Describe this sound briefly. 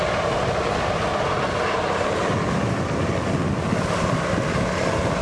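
A coastguard search-and-rescue helicopter flying close by: continuous rotor noise with a steady engine whine over it.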